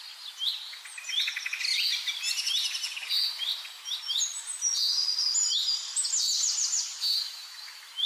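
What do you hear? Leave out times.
Songbirds chirping and singing: many short, high chirps and quick trills.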